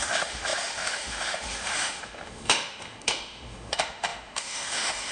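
A PeDe wall-mounted conical burr coffee grinder being hand-cranked, its burrs and crank making a steady grainy mechanical rattle. The cranking pauses for a couple of seconds midway, when several sharp clicks and knocks sound, then starts again.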